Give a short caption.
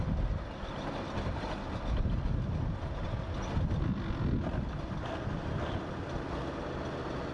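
Engines of a 1977 Gleaner M2 combine and an Allis-Chalmers tractor running under heavy load as the tractor pulls the stuck combine out of the mud.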